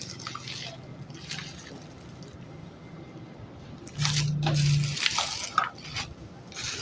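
Plastic wrap around a stack of paper air fryer liners crinkling as it is handled, in irregular bursts that are loudest about halfway through, then cutting off suddenly near the end.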